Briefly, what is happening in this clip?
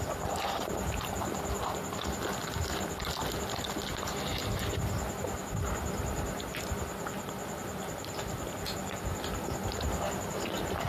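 Close-miked chewing and wet mouth smacks of someone eating luchi with spicy mutton curry.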